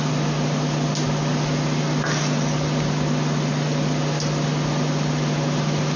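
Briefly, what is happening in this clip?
A steady low machine hum, with a few faint ticks and pops from pancake batter cooking on a hot griddle.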